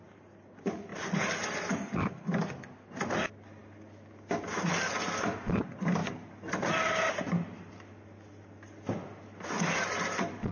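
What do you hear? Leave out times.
ATS ultrasonic paper-banding machine cycling as it bands bunches of leeks.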